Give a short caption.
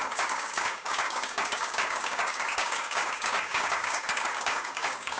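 A congregation applauding, many hands clapping steadily and densely.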